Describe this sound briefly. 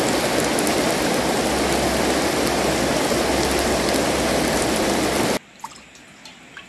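Steady rushing of river water.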